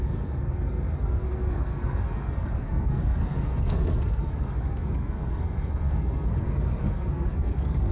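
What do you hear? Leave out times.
Box Chevy Caprice driving, its engine and tyre rumble heard through an open window, with irregular gusts of wind noise on the microphone.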